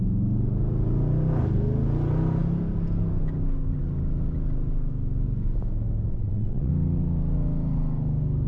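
Supercharged Hellcat V8 of a Jeep Grand Cherokee Trackhawk heard from inside the cabin, running as the car drives, with the engine note rising as it accelerates about half a second in and again around six and a half seconds in, easing off in between.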